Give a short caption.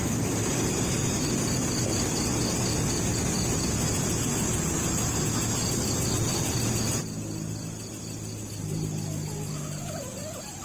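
Night insects, mainly crickets, chirping steadily, with one insect's rapid pulsing trill running through.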